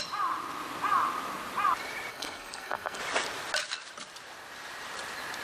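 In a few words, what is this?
stick snapping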